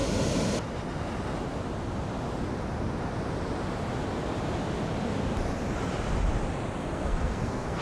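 Ocean surf washing onto a beach as a steady rush of noise. The sound drops and turns duller about half a second in, and wind buffets the microphone in a few low thumps later on.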